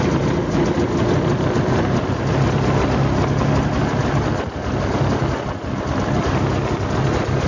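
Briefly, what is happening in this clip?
Arctic Cat M1000 snowmobile's two-stroke twin engine idling steadily.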